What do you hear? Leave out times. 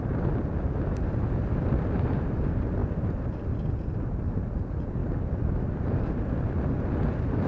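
Wind rushing over the microphone of a small keychain camera mounted on a Parkzone Radian electric glider in flight: a steady, even rush of noise, mostly low, with no clear motor whine.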